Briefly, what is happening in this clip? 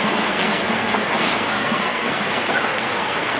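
Steady outdoor background noise, an even hiss with faint short chirps now and then.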